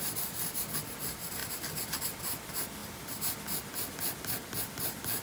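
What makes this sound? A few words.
pencil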